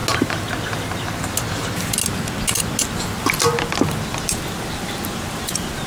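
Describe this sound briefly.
Metal tongs clicking and tapping against a wire grill rack as slices of raw marinated offal are laid out on it: scattered sharp clicks.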